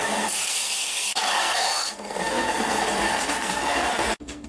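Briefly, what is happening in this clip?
Workshop power tools on steel.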